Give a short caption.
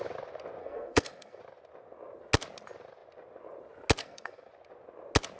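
Short-barrelled Bulgarian Krinkov-style AK in 5.56x45 with a four-piece muzzle brake, fired in slow semi-automatic.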